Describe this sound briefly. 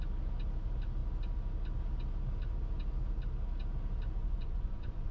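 Semi-truck diesel engine idling, a steady low rumble heard from inside the cab.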